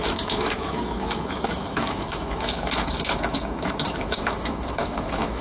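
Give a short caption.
Bristle brush scrubbing wet, rusty hand-plane parts.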